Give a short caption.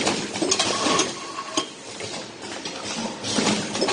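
Automatic cartoning machine running, its mechanisms making a busy, irregular metallic clattering and clicking.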